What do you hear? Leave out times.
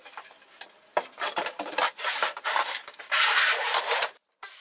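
Metal shock-absorber parts handled and set down on a wooden workbench: irregular knocks, clinks and scraping.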